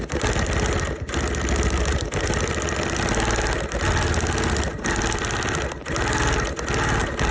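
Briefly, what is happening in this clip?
Quilting machine running steadily as it stitches through the quilt's layers, with frequent brief dips in level as the stitching is guided around the appliqué pieces.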